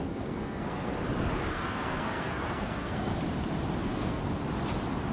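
Storm surf breaking and washing over a pebble beach, with wind buffeting the microphone: a loud steady rush that swells about one and a half seconds in.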